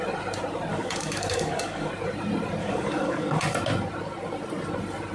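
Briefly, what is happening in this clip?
Light clicks and taps from handling small cardboard strips and a hot glue gun on a tabletop, over a faint steady hum.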